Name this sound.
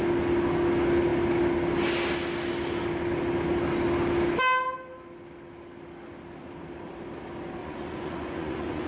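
diesel locomotive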